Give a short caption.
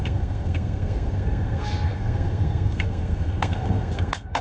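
Plastic DVD keep case being handled and snapped shut.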